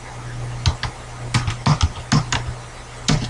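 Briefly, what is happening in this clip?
Typing on a computer keyboard: irregular runs of key clicks with short pauses between them, over a low steady hum.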